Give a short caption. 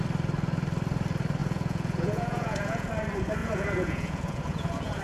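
A vehicle engine runs steadily as a low drone.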